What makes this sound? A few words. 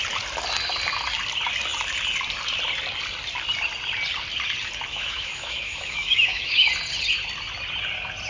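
water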